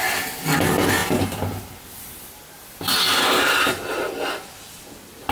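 A metal-framed room heater being handled: knocks and scrapes of its frame in the first two seconds, a hissing scrape about a second long a little past the middle, and a few light clicks near the end.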